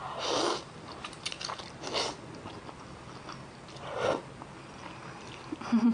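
Slurping spicy instant noodles (ramyun) off chopsticks and chewing them: three hissy slurps, about half a second, two seconds and four seconds in, with small wet mouth clicks between.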